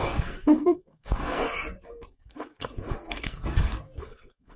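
A person biting into a blueberry scone and chewing it, close to a clip-on microphone: a bite at the start, then irregular stretches of chewing with short pauses.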